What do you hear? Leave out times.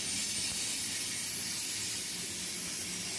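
Two freight trains rolling past each other on adjacent tracks, a close double-stack intermodal train and a manifest of hoppers and tank cars: a steady rumble of cars on the rails, with several thin, high wheel-squeal tones over it.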